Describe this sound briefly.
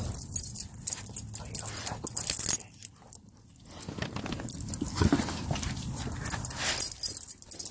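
Siberian husky up close at a reunion, giving a couple of brief whimpers amid many short clicks and rustles from being petted and nosing at the microphone.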